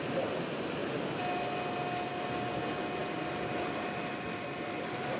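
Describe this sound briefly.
HO-scale model diesel locomotive hauling log wagons, a steady running noise that eases slightly as it moves out of view.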